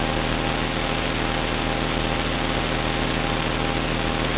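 Steady hiss and electrical hum from the audio channel of an FPV video receiver recording with no microphone connected.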